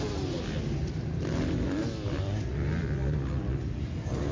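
Several motocross bikes' engines revving hard, their overlapping pitches rising and falling with throttle and gear changes.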